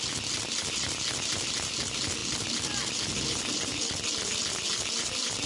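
Steady, loud crowd hubbub of many voices echoing in an indoor sports hall.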